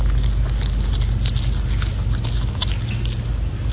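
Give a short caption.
Shih Tzu chewing a lettuce leaf: many irregular crisp crunches and bites over a steady low hum.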